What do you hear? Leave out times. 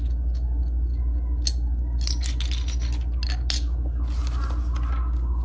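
Loose plastic Lego bricks clicking and clattering as a hand picks through a pile of pieces on a wooden floor.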